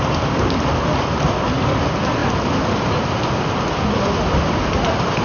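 Heavy rain falling steadily, a dense even hiss with scattered faint drop ticks.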